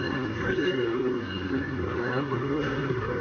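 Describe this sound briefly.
Amtrak ACS-64 electric locomotive hauling Amfleet coaches out of the station: a steady electrical whine with several high tones over a low rumble.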